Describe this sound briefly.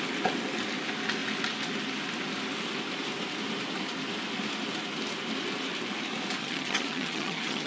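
OO gauge model goods train of mixed wagons running along the track: a steady rattle of small wheels on rail, with scattered sharp clicks.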